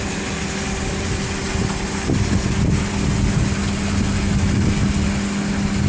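A steady mechanical hum over a faint hiss, with a few soft thuds about two and three seconds in and a couple more near the end.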